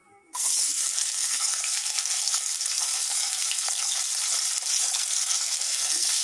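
Brinjal (eggplant) wedges dropped into hot oil in a non-stick kadai: a sizzle of frying starts suddenly about half a second in and goes on steadily.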